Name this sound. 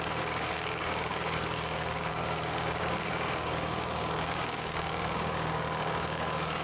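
tractor engine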